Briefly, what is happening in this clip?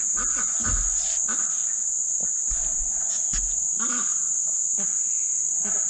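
Steady, high-pitched chorus of insects singing without a break.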